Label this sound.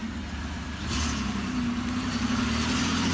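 RC car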